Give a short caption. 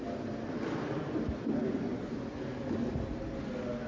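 Motorized LEGO train with a blue-and-white electric locomotive rolling along plastic LEGO track over a steady background noise.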